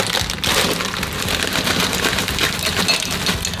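Plastic bag of oyster crackers crinkling as the crackers are shaken out into a bowl, a dense crackle of many small clicks.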